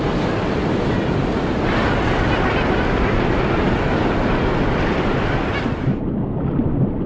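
Ocean surf washing and breaking: a steady rush of water that grows a little louder about one and a half seconds in. Near the end the highs drop away and it turns to a dull, muffled underwater rush.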